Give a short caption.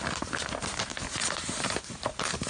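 Plastic case clips of an LG LED monitor clicking and crackling as a knife blade pries the case apart along its edge, with scraping between.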